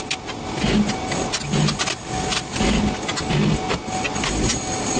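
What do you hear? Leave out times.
Plasma cutter cutting metal plate.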